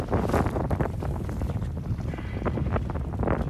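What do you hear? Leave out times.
Wind buffeting the microphone in irregular gusts, over the low rumble of a boat moving on open water.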